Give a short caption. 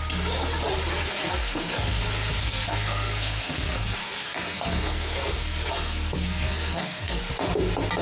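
Tomato, onion and whole-spice masala frying in hot oil in a large pot, a steady sizzle.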